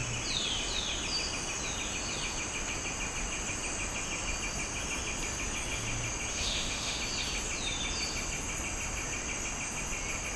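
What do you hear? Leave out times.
Rainforest insects and birds: a steady high insect drone.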